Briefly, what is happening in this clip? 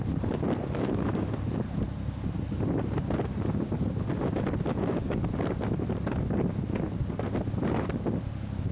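Wind buffeting the microphone in irregular gusts, over the steady low drone of the schooner's engine as it motors under bare poles.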